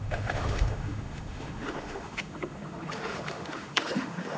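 Kayak paddling: the paddle dipping and splashing on each stroke, with water dripping and lapping against the hull and a few sharper splashes.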